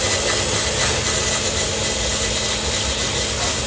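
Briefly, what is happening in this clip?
Electric motor and gearbox of a radio-controlled model dump truck whirring steadily as the loaded truck drives slowly along.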